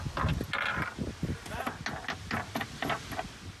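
Plastic push-pin trim fasteners on a car's carpeted trunk liner being unscrewed and pulled out by hand: a string of small, irregular clicks and knocks, the sharpest about a second in.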